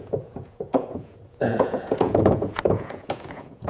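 Hands handling cable and fittings against a plastic kayak hull: scattered clicks, knocks and rubbing, busiest in the middle.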